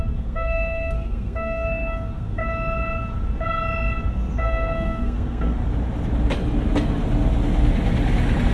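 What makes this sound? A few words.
train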